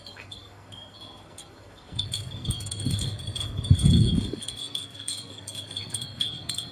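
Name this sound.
wind chime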